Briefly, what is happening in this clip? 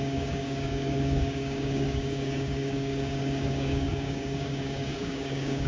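A steady machine hum holding a few constant pitches.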